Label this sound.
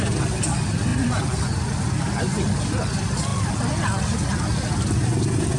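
engine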